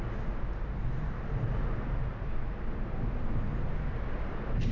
deep drones below the highway bridge (Rodenkirchener Autobahnbrücke)
(Sony PCM D50, Primo EM172)